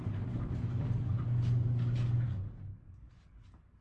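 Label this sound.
machine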